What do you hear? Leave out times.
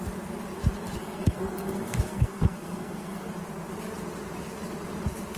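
Wild honey bee colony buzzing at its exposed comb, a steady dense hum.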